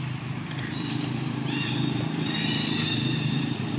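Baby macaque squealing: a short rising squeal right at the start, then a longer, wavering high-pitched squeal from about two seconds in.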